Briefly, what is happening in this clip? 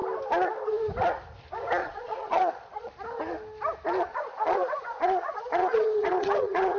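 A pack of bear hounds baying in chorus, long drawn-out howls overlapping with short choppy barks, continuous and loud. It is the sound of hounds holding a black bear at bay on the ground.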